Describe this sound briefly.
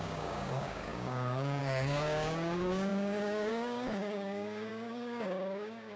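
Toyota Yaris WRC Rally1 hybrid rally car's 1.6-litre turbocharged four-cylinder at full throttle, its engine note climbing in steps through gear changes and dropping off again, over several passes spliced together.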